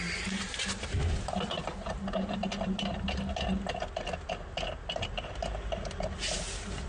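Screw-on filler cap of a Karcher SC2 steam cleaner being fitted and turned down by hand: a knock about a second in, then a run of quick, irregular small clicks as the cap is screwed tight.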